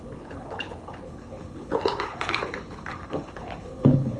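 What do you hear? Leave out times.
Drinking from a stemmed glass of iced michelada.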